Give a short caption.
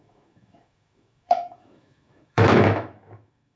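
Pliers and small metal parts clicking, tapping and scraping against an aluminium paint spray gun as its needle packing nut is tightened and the gun is put back together.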